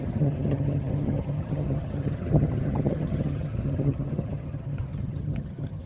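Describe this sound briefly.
Kubota combine harvester's diesel engine running with a steady low hum as it cuts rice, with wind buffeting the microphone in short low thumps.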